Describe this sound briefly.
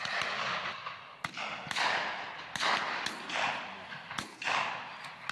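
Shotguns firing at driven pheasants: about a dozen shots at irregular spacing from several guns, some close and sharp, some fainter and more distant. Each shot trails off in a short rolling echo.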